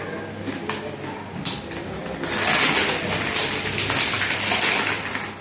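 A plastic potato-chip packet crinkling and rustling as it is handled, loudest and continuous from about halfway through until just before the end. Before that, a few scattered crisp crunches of chips being chewed.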